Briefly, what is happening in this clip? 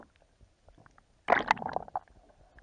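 Muffled underwater sound from a camera held below the sea surface: a low rumble with scattered clicks and crackles.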